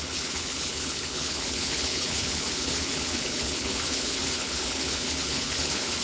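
Steady sizzling hiss of shrimp, fish and potatoes frying in a pan on an electric hob.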